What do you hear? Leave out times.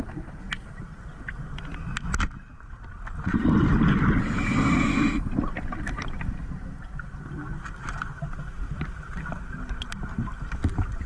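Scuba diver breathing through a regulator underwater.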